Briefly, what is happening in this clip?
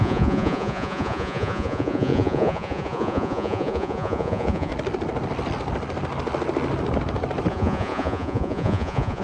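Small Robinson helicopter's rotor and engine running steadily close by, as it hovers low and sets down on the pad and keeps running on the ground.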